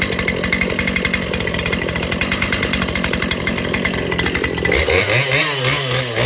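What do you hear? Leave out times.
Two-stroke chainsaw falling from a rev to idle and running steadily at idle.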